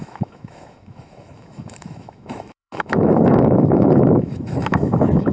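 Footsteps crunching and rustling through dry prairie grass, with many short irregular clicks of stems snapping underfoot. The sound cuts out briefly about two and a half seconds in, then comes back louder.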